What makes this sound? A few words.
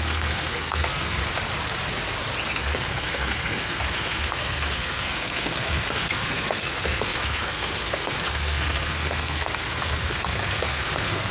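frying oil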